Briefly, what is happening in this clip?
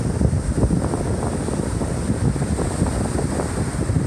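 Wind buffeting the microphone with a steady, gusty rumble, over the wash of small waves breaking on a sandy beach.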